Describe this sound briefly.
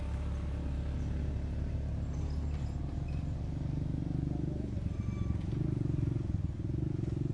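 A hydraulic excavator's diesel engine running steadily.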